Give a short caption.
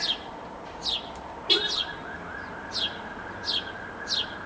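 American crows calling.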